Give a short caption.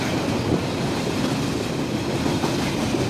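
Container freight wagons rolling past close by, wheels clicking irregularly over rail joints under a steady rumble.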